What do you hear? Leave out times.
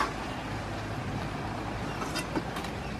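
Oil sizzling steadily as nimki deep-fry in a steel kadai, with several sharp clinks of a steel slotted spoon against the pan and plate.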